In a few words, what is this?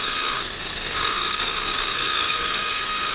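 bandsaw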